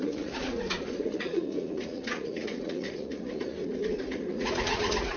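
Racing pigeons cooing steadily in their loft, several low overlapping coos, with a few faint ticks and rustles from the birds.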